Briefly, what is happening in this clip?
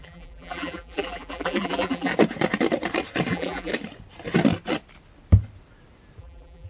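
Plastic applicator tip of a liquid glue bottle scrubbing back and forth over cardstock in quick scratchy strokes, in two spells, as glue is spread across the paper.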